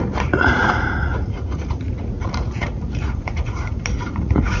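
Metal tool handling at an aluminium engine case: a socket on a long extension being set into the crankcase access hole. A brief ringing metal clink about half a second in, then faint scattered clicks.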